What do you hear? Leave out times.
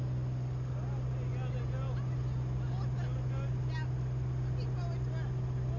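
Single-engine light aircraft's piston engine and propeller running steadily, heard inside the cabin as a loud, even drone.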